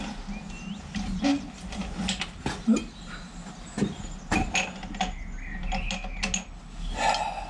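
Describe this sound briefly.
Irregular metallic clinks and knocks of steel tools and parts being handled and fitted.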